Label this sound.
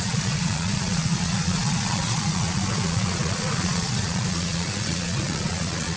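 background noise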